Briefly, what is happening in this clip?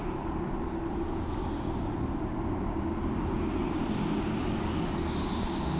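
Go-karts running on the indoor track, heard as a steady, loud mixed drone.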